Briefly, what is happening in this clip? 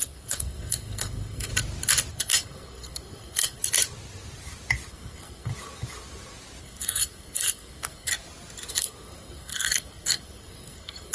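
Thin spatula scraping and clicking against the broken edge of a glazed ceramic bowl shard as urushi lacquer paste is spread along it: scattered small sharp clicks.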